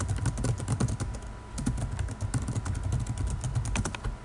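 Typing on a computer keyboard: a fast run of key clicks with a brief pause a little under two seconds in.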